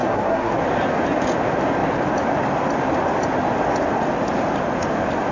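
Steady rushing noise of wind on the microphone, with faint light clicks scattered through it.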